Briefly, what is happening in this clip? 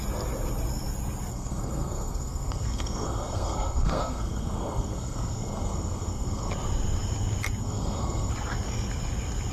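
Crickets and other insects trilling steadily in an evening chorus, one of them in a regular pulsing chirp. A few sharp clicks stand out over it.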